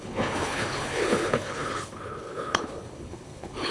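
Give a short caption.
Handling noise as a sneaker is set down on a cardboard shoebox.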